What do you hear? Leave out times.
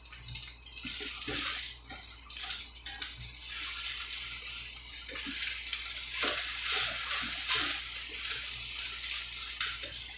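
Eggs frying in hot oil in a stainless steel wok, sizzling steadily, with scrapes and taps of a spatula turning them against the pan.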